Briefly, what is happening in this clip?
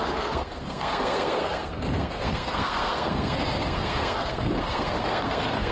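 Wind on the microphone and skis scraping over snow during a ski run.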